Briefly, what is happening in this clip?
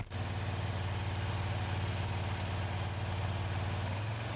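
Pontiac 421 V8, bored and stroked to 462 and fed by a Tri-Power three-carburettor setup, running on an engine stand.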